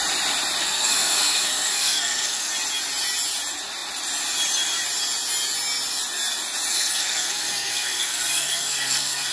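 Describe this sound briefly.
Handheld electric angle grinder grinding on a steel pipe: a loud, steady, hissing grind.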